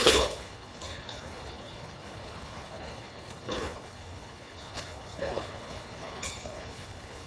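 Whole Scotch bonnet peppers dropped by the handful into a blender jar: a few soft knocks and rustles, the loudest just after the start and another about three and a half seconds in, over a quiet background.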